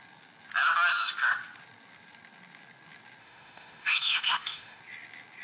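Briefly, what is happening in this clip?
Short recorded sound clips played through the small speaker of a Star Trek TOS communicator replica.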